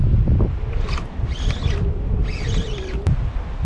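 Wind buffeting the microphone in a strong, uneven low rumble, with a faint steady hum underneath, a few short hissing spells in the middle and a single sharp click near the end.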